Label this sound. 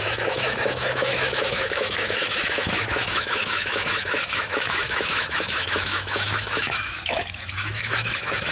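knife sharpening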